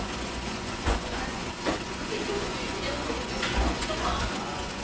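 Low steady hum of an indoor shop with faint background voices, broken by a couple of light knocks.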